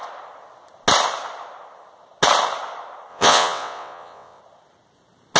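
Browning Buck Mark .22 LR semi-automatic pistol being fired five times, one shot right at the start and four more at uneven gaps of one to two seconds, each sharp crack trailing off over about a second.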